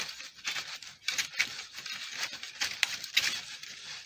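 Metal pipe handle twisted into the hole of a wooden push-broom head, its end grinding against the wood: a run of short, scratchy rasps, with a sharp knock near the end.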